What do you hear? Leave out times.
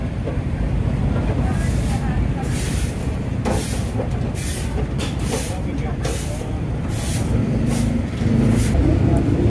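Night city street ambience: steady traffic rumble with people's voices in the background.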